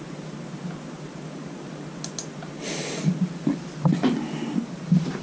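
A few sharp clicks and light knocks scattered through the second half, with a short hiss about three seconds in; the knocks come as a handheld camera is picked up and moved over a computer desk.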